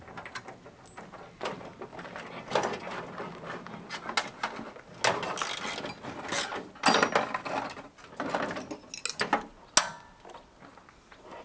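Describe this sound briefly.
Hammer blows and tool knocks on metal.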